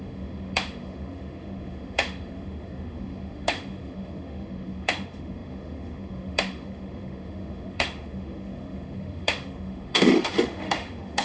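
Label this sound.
metronome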